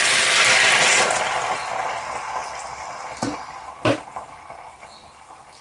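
Sauce sizzling in a hot pan quiets down as liquid cream is poured in from a carton. Two sharp knocks come in the second half.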